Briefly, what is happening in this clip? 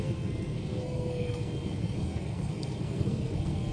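Steady cabin noise inside a Boeing 777-300ER on descent: its GE90 engines and the airflow make a constant low rumble, with a faint higher tone that wavers slightly in pitch.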